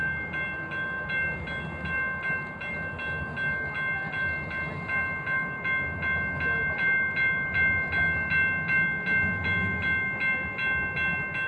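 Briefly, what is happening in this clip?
Grade-crossing warning bell ringing in a fast, even rhythm, while a light-rail trolley rumbles past.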